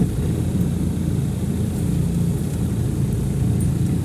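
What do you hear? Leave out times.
Steady low rumble of a car's engine and tyres, heard from inside the cabin as the car drives along a wet street.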